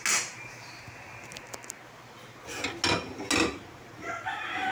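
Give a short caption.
Irregular sharp clicks and knocks of a stainless steel pan and metal on a gas stove.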